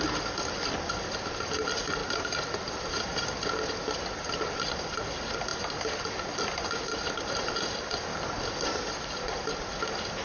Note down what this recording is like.
Rain droppings in the walled-in gutter as heard inside the house, close to the flor